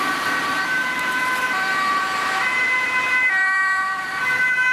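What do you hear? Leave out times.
Ambulance two-tone siren on a Mercedes-Benz Sprinter ambulance, stepping back and forth between a high and a low note on an urgent run. Road and engine noise is heavy through much of it.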